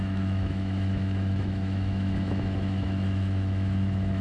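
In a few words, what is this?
outboard motor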